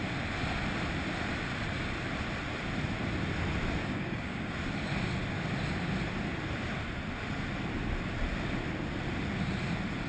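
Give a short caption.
Rushing wind buffeting an action camera's microphone during a fast downhill run, mixed with the steady hiss of sliding over snow.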